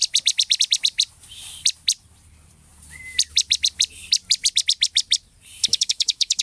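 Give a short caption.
Bar-winged prinia (ciblek) singing vigorously.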